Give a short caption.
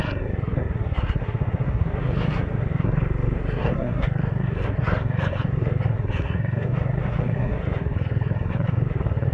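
Motorcycle engine running at low speed with a steady low rumble, plus clatter and knocks from a rough, rocky road.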